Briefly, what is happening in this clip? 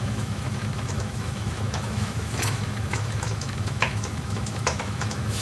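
Light, irregular metal clicks and taps of an 8mm wrench working a screw loose on a motorcycle's countershaft sprocket cover, over a steady low hum.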